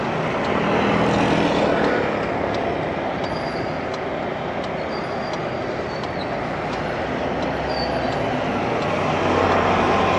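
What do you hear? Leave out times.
Motorcycle riding in city traffic: the bike's engine and wind rush on the camera microphone, mixed with the traffic noise of a large bus running close ahead.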